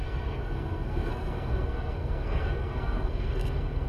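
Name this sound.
motorcycles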